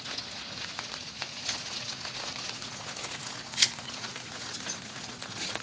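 Steady rain with many small drops pattering, over a faint steady hum, and one sharper click about three and a half seconds in.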